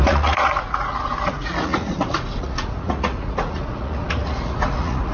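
City street traffic: a vehicle's low rumble that drops off about half a second in, then a scatter of irregular sharp clicks and knocks over the steady hum of the street.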